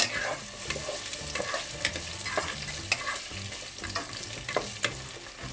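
Diced onion sizzling in hot oil in a multicooker's non-stick bowl on its frying setting, with a spatula stirring and scraping against the bowl in repeated short knocks.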